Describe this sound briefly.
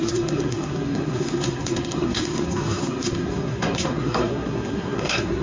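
A wooden spatula scraping and knocking against a nearly empty frying pan, giving several separate clicks, over a steady hum and hiss.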